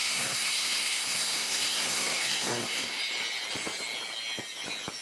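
A 4.5-inch angle grinder with a thin cutoff wheel cutting through the edge of steel bed-frame angle iron: a steady, high-pitched grinding that grows quieter after about three seconds.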